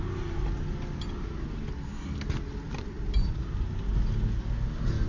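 Off-road 4x4 driving slowly over a rutted, muddy trail, heard from inside the cabin: a steady low engine and drivetrain rumble with a few knocks as the body jolts over the ruts, the loudest about three and a half seconds in.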